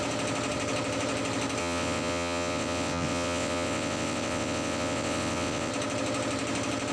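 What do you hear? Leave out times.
An air compressor running steadily with a hard, rhythmic mechanical drone.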